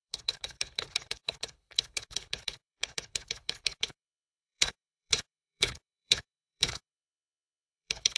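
Manual typewriter keys clacking in three quick runs of keystrokes, then five single, heavier strikes about half a second apart, then another quick run near the end.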